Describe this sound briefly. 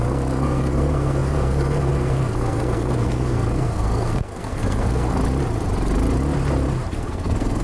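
Motorcycle engine running steadily under way as the bike is ridden along a rocky trail.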